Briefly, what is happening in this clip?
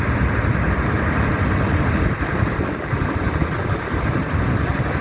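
Steady rumble of heavy diesel engines as a lorry drives slowly down a ferry's stern ramp onto the quay, over the running ferry, with wind on the microphone.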